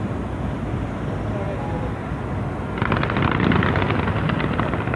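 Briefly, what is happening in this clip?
A large fireworks display going off in repeated volleys of bangs and rapid crackling.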